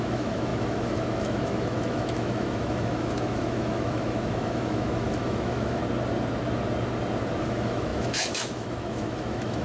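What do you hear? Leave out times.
A steady low machine hum, like a fan or air-conditioning unit running.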